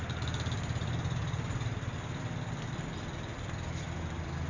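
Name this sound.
motor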